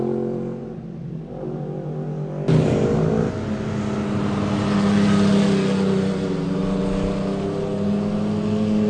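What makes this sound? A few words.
motorcycle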